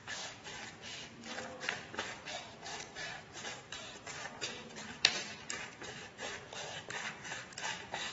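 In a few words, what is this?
scissors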